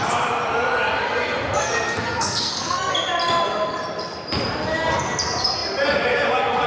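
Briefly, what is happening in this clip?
A basketball bouncing and being dribbled on a hardwood gym floor during play, with players and spectators calling out and talking throughout, all echoing in a large gym hall.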